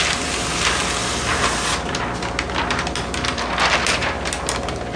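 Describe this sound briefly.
Clear plastic hotfix transfer tape being peeled off a T-shirt's rhinestones, a run of crackles and rustles as the film lifts away.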